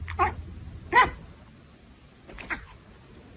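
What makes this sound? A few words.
pet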